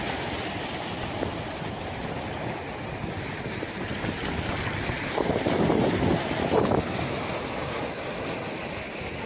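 Surf breaking and washing up over a pebble beach, with wind on the microphone, a steady rushing noise that swells a little about halfway through.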